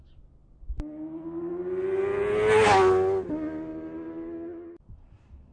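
A sharp click, then a vehicle engine revving with its pitch climbing to a loud peak just before three seconds in. The pitch then drops and the sound fades, cutting off about five seconds in, like a vehicle passing by.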